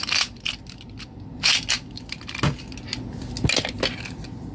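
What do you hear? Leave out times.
Beyblade Burst spinning tops battling in a plastic stadium.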